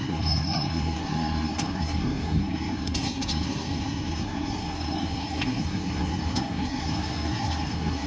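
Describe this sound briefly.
Diesel engine of a road roller idling steadily, with a steady whine over the hum.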